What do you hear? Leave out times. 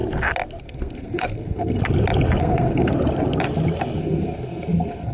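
Scuba diver breathing through a regulator underwater.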